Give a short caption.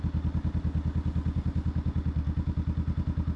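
Honda Rebel 500's parallel-twin engine idling steadily through a Two Bros aftermarket exhaust.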